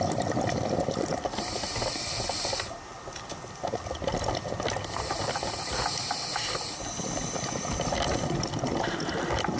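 Scuba regulator breathing underwater: two hissing inhalations, each about a second and a half long, alternate with bubbly gurgling of exhaled air. A single sharp knock comes about seven and a half seconds in.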